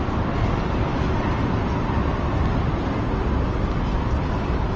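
Steady city street ambience: a constant low rumble of passing traffic.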